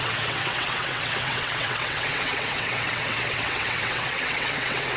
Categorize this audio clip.
Soundscapes > Nature